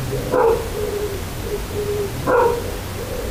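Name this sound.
dog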